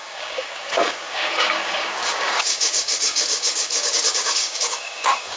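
Pencil scratching on paper in rapid, even sketching strokes, about five a second, with a sharp knock about half a second in and another near the end.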